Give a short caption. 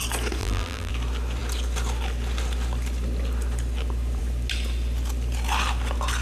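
Crunching of freezer frost.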